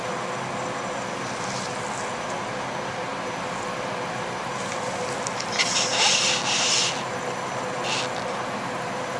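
Steady background hum of the lab room, with a brief hissing rustle about five and a half seconds in and a few fainter ones around it.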